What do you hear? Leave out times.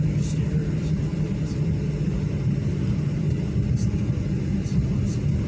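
Steady low cabin rumble of a Boeing 737 MAX 9 rolling out and slowing after landing, engine and wheel noise heard from inside the passenger cabin, with a few faint high clicks.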